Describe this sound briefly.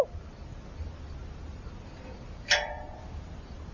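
Spotted dove cooing.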